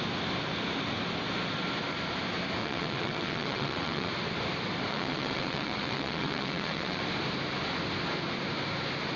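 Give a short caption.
Steady industrial machinery noise from a running rotary-drum carbonization furnace plant.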